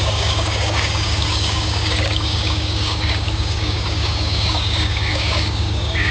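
Houseboat's engine running with a steady low drone, water rushing and trickling along the hull.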